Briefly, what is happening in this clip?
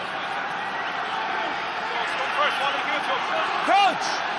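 Rugby stadium crowd noise swelling steadily while a scrum sets.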